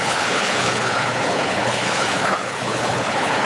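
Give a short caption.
Loaded iron-ore hopper wagons rolling past on the rails in a steady, dense wheel noise, with a low steady drone from the rear helper EMD SD40-2 diesel-electric locomotives coming up behind them.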